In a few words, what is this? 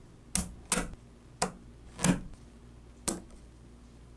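magnet balls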